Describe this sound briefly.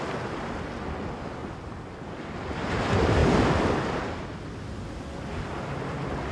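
Sea surf.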